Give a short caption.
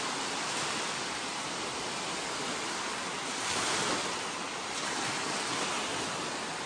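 Surf washing onto the beach, with wind buffeting the microphone in several brief gusts.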